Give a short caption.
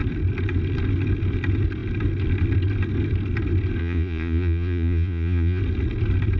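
Road bike's tyres rumbling over stone paving, picked up by a camera mounted on the handlebars along with wind on the microphone: a loud, steady rumble.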